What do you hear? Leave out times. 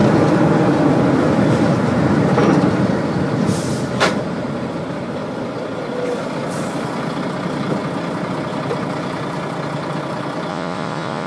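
Car driving in city traffic, engine and tyre noise.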